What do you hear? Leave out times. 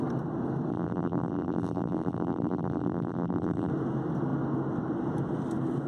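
Steady cabin noise inside a Boeing 737-800 airliner in flight: an even rush of airflow and engine noise, with a faint steady high whine and a few faint clicks.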